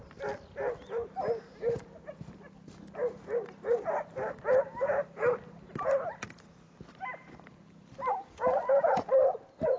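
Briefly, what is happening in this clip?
Pack of hunting dogs baying on a hare's trail.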